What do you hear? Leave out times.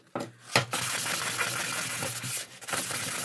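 Hand sanding a rusty steel machete blade with sandpaper on a block, a steady scratchy scraping that cleans off the rust. It cuts out abruptly several times, with a few sharp knocks in between.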